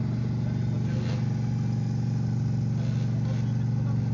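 Off-road vehicle engine running at a steady pitch, briefly louder near the end.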